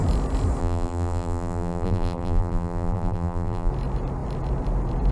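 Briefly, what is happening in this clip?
Mazda MX-5 engine running at fairly steady revs while driving, with road and wind noise.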